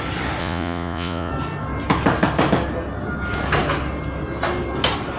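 Sharp metallic knocks and clanks while an exhaust pipe is fitted under a car: a quick run of about five knocks a little past halfway, then single knocks, over a steady low workshop hum.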